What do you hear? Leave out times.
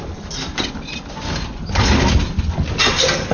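A person scrambling in through a window into a room: scuffing, rustling and scraping, with a few sharp knocks.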